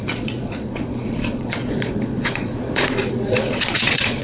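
Cardboard trading card theme deck box being handled and opened: faint rustles and light clicks, then a cluster of sharper crinkles and clicks about three seconds in.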